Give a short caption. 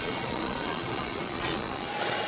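Metal lathe turning a steel gear blank, the cutting tool shaving the spinning disc with a continuous scraping, grinding noise over the machine's running.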